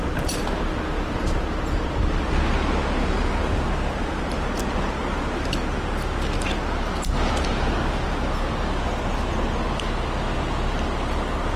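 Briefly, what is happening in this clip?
A crane's steel lifting chain and hook clinking now and then as they are handled, over a steady low background noise.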